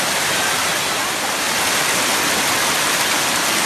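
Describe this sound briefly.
Rushing river water running over small rocky rapids, a steady even rush.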